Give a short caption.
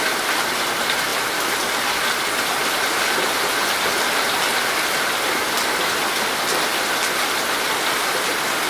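Steady rain falling: an even, continuous hiss with the faint ticks of individual drops.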